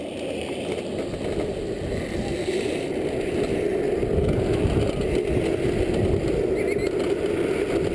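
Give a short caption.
Drift trike coasting downhill: its plastic-sleeved rear wheels rolling and sliding on asphalt with a steady hum, mixed with wind buffeting the microphone.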